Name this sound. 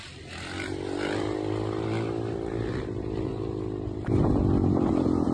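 dirt bike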